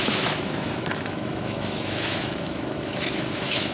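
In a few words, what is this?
rake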